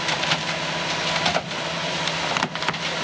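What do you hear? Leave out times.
Hyundai excavator's diesel engine running steadily as it works the old dock.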